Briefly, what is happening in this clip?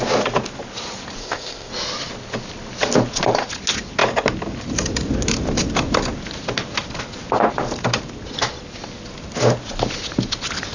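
Irregular taps, clicks and clinks of hand work at a stained glass bench: pieces of glass and tools being picked up, set down and knocked together.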